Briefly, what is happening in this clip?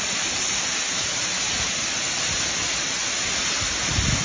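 Steady rush of a waterfall plunging into a rock pool, with a few brief low rumbles along the way.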